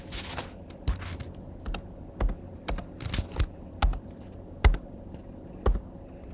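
Laptop keyboard being typed on slowly, one key at a time: about a dozen separate keystroke clicks, unevenly spaced, as a password is entered.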